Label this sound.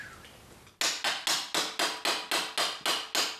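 hammer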